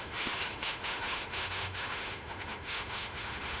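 Cardboard baseball cards sliding against one another as a stack is thumbed through card by card: a series of short, dry rubbing swishes, about two a second.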